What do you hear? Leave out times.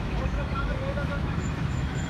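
Steady rumble of passing road traffic, with faint voices in the background.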